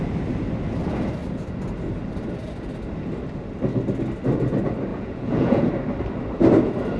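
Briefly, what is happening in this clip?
Electric commuter train running at speed, heard from inside the carriage: a steady rumble of wheels on rail with clickety-clack of rail joints.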